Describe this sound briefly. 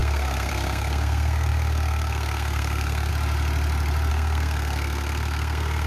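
Ghazi tractor's diesel engine running steadily under load while pulling a plough through a stubble field, its engine note shifting a few times.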